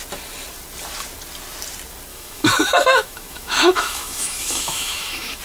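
Short wordless vocal sounds from a man eating, a quick loud two-part burst about three seconds in and a smaller one just before four seconds, with faint eating sounds as two men bite into soft bread-bun burgers.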